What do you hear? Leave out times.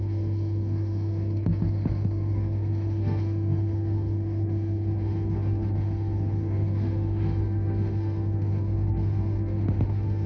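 Inside a moving ER9M electric multiple unit: a steady hum and running noise, with now and then sharp knocks of the wheels, singly or a few together.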